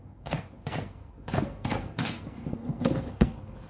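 An irregular series of sharp clicks and taps, about seven over four seconds, the last ones the loudest.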